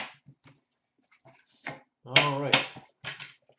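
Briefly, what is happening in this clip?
Hands handling a metal Upper Deck Premier card tin and its packaging, with a series of short knocks, clicks and rustles as the tin is set on a glass counter and a foil pack is taken out. A few brief murmured voice sounds come between them.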